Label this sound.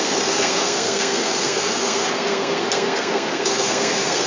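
spray gun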